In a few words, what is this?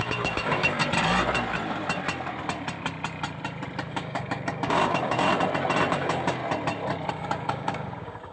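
moped engine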